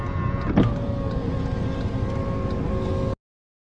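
Electric motor whine of the car's power door mirror moving, steady, with a click about a second in. The sound cuts off suddenly near the end.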